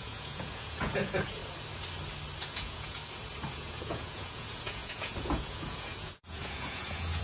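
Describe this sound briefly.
A steady high-pitched hiss throughout, with faint, indistinct voices in the background.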